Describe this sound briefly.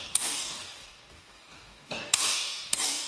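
Click-type torque wrench on the front hub nut, clicking as it reaches its 200 Nm setting.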